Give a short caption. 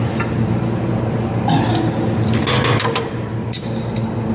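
Irregular metallic clicks and clinks of a hand wrench working on bolts in a steel machine frame, over a steady low machinery hum.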